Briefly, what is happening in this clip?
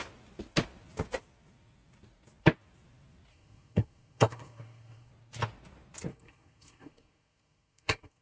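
Scattered light clicks and knocks, about ten spread over the stretch, as small items are picked up and set down on a workbench.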